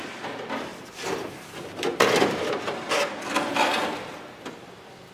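Irregular scraping and knocking for about five seconds, loudest a little past halfway, then fading to the workshop's background.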